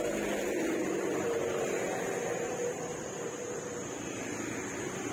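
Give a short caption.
Motor scooter passing close on a road.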